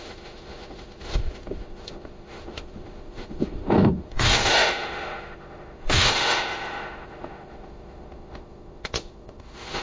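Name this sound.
shotgun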